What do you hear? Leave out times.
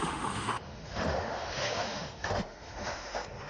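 Buckets of river water thrown against tractors standing in the river: repeated splashes and sloshing over the steady rush of moving water.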